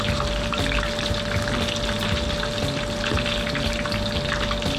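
Big seafood kakiage tempura fritter deep-frying in a wok of hot oil: steady sizzling with many small crackling pops.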